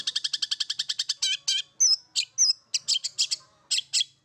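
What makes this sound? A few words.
shrike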